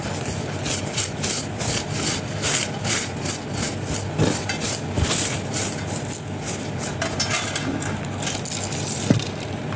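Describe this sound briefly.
Tableware being handled.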